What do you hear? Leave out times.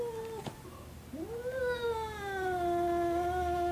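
A cat's drawn-out warning yowl at an unfamiliar cat.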